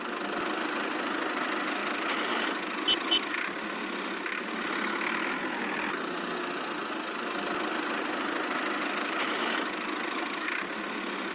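Engine sound of a miniature toy tractor running steadily as it drives, with two sharp clicks about two and a half seconds in.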